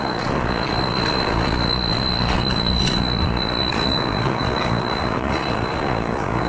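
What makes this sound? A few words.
cards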